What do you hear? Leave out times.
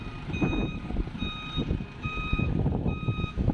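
A cargo truck's reversing alarm beeping over and over as the truck backs up, over the low rumble of its diesel engine.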